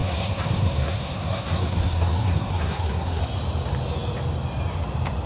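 Insects buzzing in a high, even drone that fades out about halfway through, over a steady low rumble, with a few faint clicks.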